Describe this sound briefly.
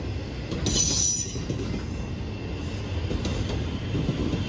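Freight train of container-carrying flatcars rolling past: a steady rumble of steel wheels on rail.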